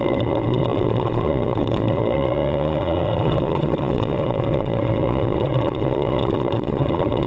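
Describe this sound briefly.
Adventure motorcycle engine running under way, its pitch rising and falling a little with changes in speed, over steady wind and road noise.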